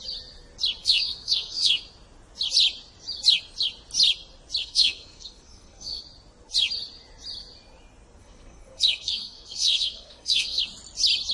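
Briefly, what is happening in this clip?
House sparrow chirping.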